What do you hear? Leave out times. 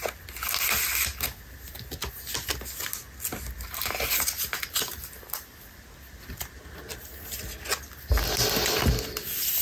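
Photocards being slid into clear plastic binder sleeve pockets.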